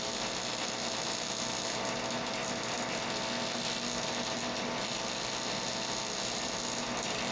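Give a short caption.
Steady mechanical whirring and hum from a small motor running without a break.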